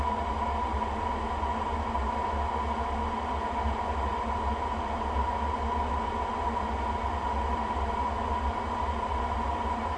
opencast / Tagebau Hambach, near Elsdorf, Germany - water pipe, drainage
Regierungsbezirk Köln, Nordrhein-Westfalen, Deutschland, July 2013